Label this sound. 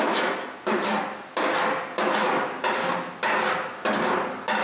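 file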